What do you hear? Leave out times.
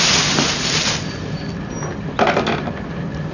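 Rummaging among boxes of belongings.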